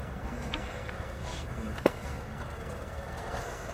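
Steady low background rumble of an outdoor skatepark, with a faint click just under a second in and a sharper click about two seconds in.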